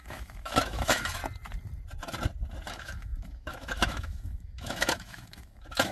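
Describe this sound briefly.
Long steel digging bar jabbed again and again into rocky ground.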